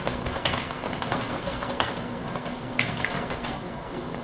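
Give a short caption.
Typing on a computer keyboard: irregular key clicks at a quick, uneven pace, over a faint steady hum.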